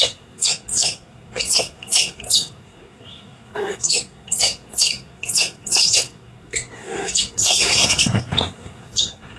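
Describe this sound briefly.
A baby long-tailed macaque giving a rapid series of short, high-pitched squeals, some falling in pitch, as it fusses at being dressed.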